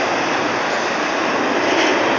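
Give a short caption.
Airbus A330 airliner's twin jet engines running at low power as it taxis, heard as a steady rushing hiss, mixed with strong wind.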